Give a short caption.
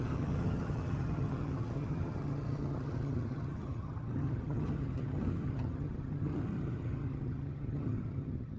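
Adventure motorcycle's engine running at road speed on a gravel track, with a steady rush of wind and tyre noise; the engine's pitch rises and falls with the throttle.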